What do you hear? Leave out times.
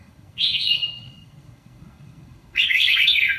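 Red-whiskered bulbul singing.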